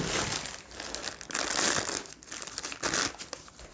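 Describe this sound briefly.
Packaging crinkling and rustling as statue parts are unwrapped and handled, with scattered small clicks.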